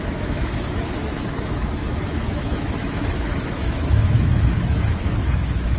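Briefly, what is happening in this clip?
A vehicle engine idling under a steady rushing noise.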